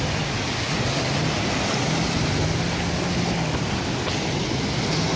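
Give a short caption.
Jet ski engine running and revving, its note rising and falling repeatedly as the craft speeds up and turns, over a steady wash of waves.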